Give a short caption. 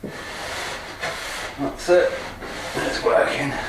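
Damp cloth wiping sawdust off a sanded wooden worktop: a run of short rubbing strokes.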